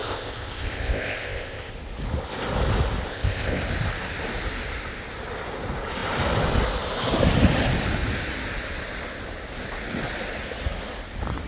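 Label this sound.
waves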